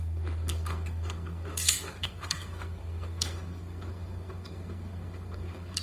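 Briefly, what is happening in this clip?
A person chewing mouthfuls of stir-fried noodles, with scattered light clicks and scrapes of a metal fork and spoon on a plate, over a steady low hum.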